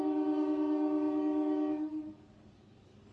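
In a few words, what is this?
train horn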